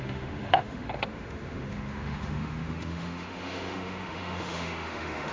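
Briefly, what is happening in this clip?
Road traffic: a vehicle engine hums steadily.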